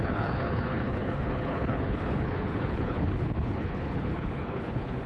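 Steady rush of air over the microphone of a hang glider in flight, with faint thin whistling tones running through it.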